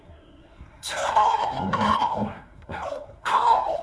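A baby laughing hard in two bursts, the first starting about a second in and the second near the end.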